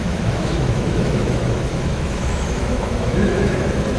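Steady low rumble with a thin hiss over it: background room noise, with no distinct events.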